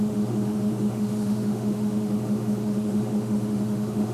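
Steady low electrical hum with a faint hiss underneath, unchanging throughout; no other sound.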